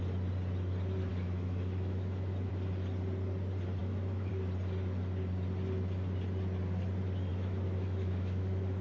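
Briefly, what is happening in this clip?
Diesel engine of a heavy earthmoving machine running steadily at constant speed, with a low hum.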